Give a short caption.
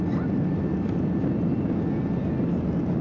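Jet engines at takeoff thrust with a steady, loud rumble from the runway, heard inside the cabin of a Boeing 767-200 during its takeoff roll.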